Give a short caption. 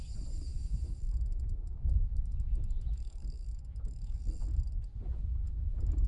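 Spinning reel being cranked while a catfish is fought on a bent rod: faint irregular clicking of the reel's gears.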